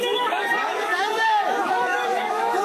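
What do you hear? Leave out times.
A crowd of men talking loudly over one another, many voices at once with no break.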